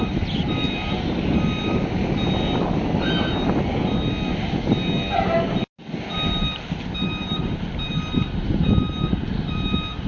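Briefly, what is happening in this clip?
Truck reversing alarm beeping steadily over the low rumble of diesel truck engines.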